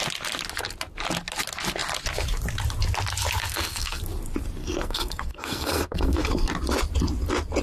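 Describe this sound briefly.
Close-miked biting and chewing of a burger, with many irregular crunches and wet mouth clicks.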